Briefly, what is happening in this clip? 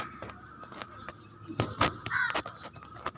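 Crows cawing in short repeated calls, with a few sharp clicks or knocks.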